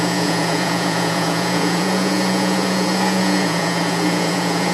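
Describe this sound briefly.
Mallory kitchen blender motor running steadily, blending a liquid batter while flour is added through the lid a little at a time. Its hum steps slightly up and down in pitch a few times as the load changes.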